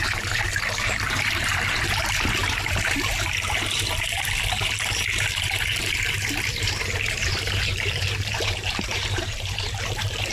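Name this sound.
fountain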